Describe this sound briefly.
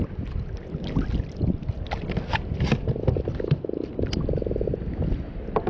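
Wind buffeting the microphone and water lapping around a sit-on-top kayak, with scattered knocks and clicks of fishing gear being handled.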